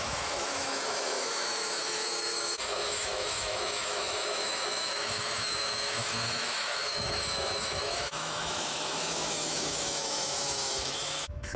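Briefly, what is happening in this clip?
Angle grinder running steadily with a high whine as it grinds down the welds on a steel tailgate repair strip, dressing them flush.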